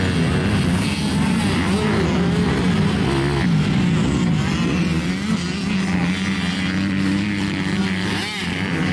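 Two-stroke 85 cc motocross bike engines running and revving continuously, the pitch rising and falling as the throttle works.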